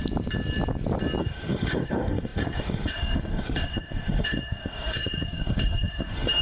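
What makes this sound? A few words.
locomotive bell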